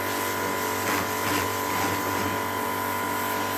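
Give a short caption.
Kärcher K 5.20 M electric pressure washer running, its motor and piston pump giving a steady hum with a constant tone, while the lance sprays a jet of water.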